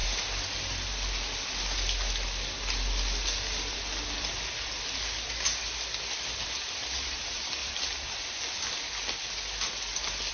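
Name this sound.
wind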